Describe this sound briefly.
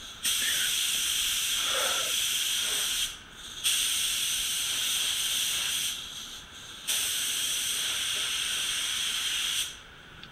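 SATAJET RP spray gun hissing as compressed air atomises base coat, in runs that start and stop as the trigger is pulled and released.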